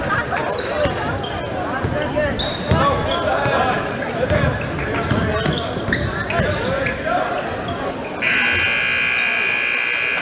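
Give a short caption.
Basketball game in a gym: a ball bouncing on the hardwood court amid constant crowd voices.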